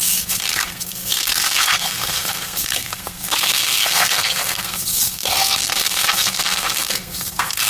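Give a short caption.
Blocks of gym chalk loaded with cornstarch being crushed and crumbled in the hands: a continuous run of irregular, loud crunching squeezes, one after another.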